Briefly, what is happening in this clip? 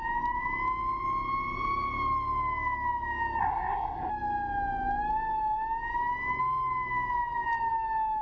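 Fire engine siren wailing.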